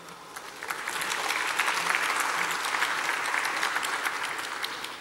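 Audience applauding. The clapping builds about a second in and fades away near the end.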